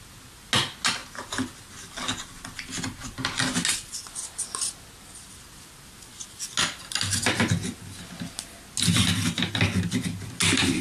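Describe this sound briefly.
A Zippo lighter being fitted into its hard plastic presentation box and the box closed: a string of sharp clicks, scrapes and rubbing of plastic and metal, densest in the first two-thirds.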